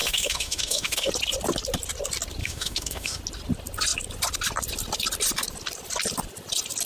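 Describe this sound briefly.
Close-miked wet eating sounds of fish curry and biryani: chewing and lip smacking in a dense stream of small clicks and squelches, with rice and curry squished by hand.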